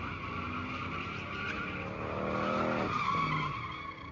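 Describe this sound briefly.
Dodge Ram pickup doing donuts, its rear tyres squealing without a break over an engine held at high revs.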